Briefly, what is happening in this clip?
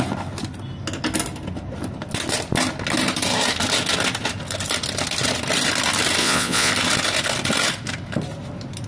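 Cardboard phone packaging and a paper leaflet being handled and unpacked: a few scattered taps and rustles.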